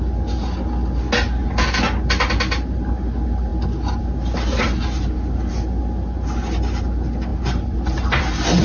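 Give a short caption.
Light clicks and knocks of hands handling the Aiwa CS-440 boombox's plastic cabinet and chassis.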